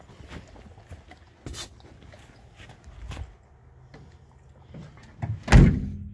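A dog lapping water from a steel bowl on a van floor, heard as faint scattered clicks, then a loud thump of the van's door near the end, followed by a short low hum.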